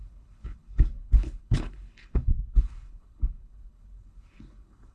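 Handling noise from hands working a knitted hat and yarn on a table: a run of irregular soft knocks and thumps in the first half, then light rustling.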